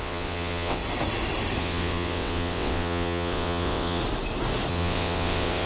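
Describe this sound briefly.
Kiha 20 diesel railcar running into the platform: a steady diesel engine drone under the rumble of wheels on rail.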